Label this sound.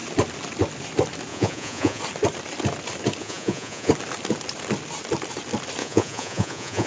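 rain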